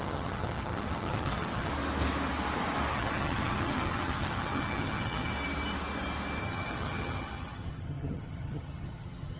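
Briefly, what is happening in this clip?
Heavy vehicle engine running with a steady low rumble under a broad rushing noise.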